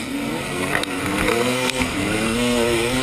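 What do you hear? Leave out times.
Dirt bike engine revving up and down in repeated bursts under race riding.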